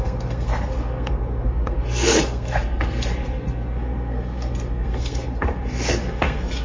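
Soft handling noises: light rustling and a few small clicks, with a short louder rustle about two seconds in, over a steady low hum.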